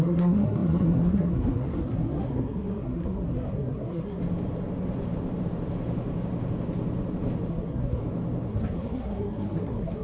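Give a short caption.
Mercedes-Benz O 530 G Citaro G articulated bus with a Voith automatic gearbox under way.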